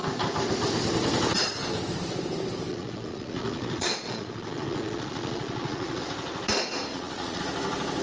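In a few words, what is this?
hammer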